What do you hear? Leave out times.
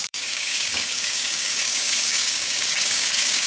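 Pieces of mackerel sizzling steadily as they pan-fry in hot oil, with the sizzle cutting off abruptly for a moment a few times.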